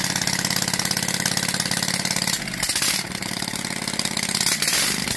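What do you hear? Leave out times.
Briggs & Stratton Vanguard 18 hp V-twin engine running through open exhaust headers.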